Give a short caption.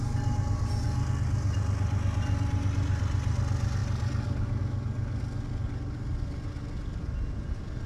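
Several BNSF diesel-electric locomotives running in a string as they pass, their engines making a steady low drone with rail noise.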